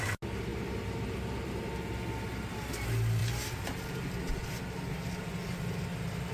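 Tractor engine running steadily while driving, heard from inside the cab, with a brief swell about two and a half seconds in. The sound drops out for an instant twice.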